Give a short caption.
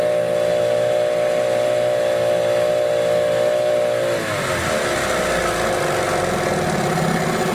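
Yamaha 8 hp outboard motor running steadily at a fast speed.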